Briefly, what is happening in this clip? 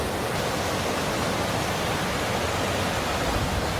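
Mountain stream rushing over boulders and small cascades: a steady rush of white water.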